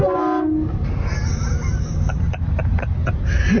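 Train-style air horns on a pickup truck sounding, heard from inside the cab, with a laugh just at the start.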